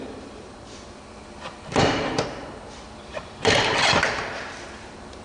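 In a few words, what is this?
pulley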